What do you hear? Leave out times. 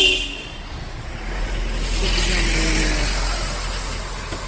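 Road traffic on a city street, vehicles passing one after another in swells over a low rumble.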